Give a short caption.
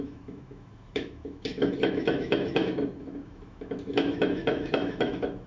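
Table knife sawing and a fork scraping against a rock on a plate.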